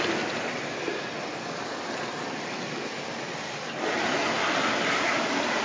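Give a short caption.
Model trains running on sectional model railway track: a steady whirr and hiss of small electric motors and wheels rolling on the rails.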